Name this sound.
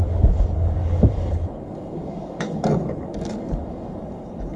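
wind noise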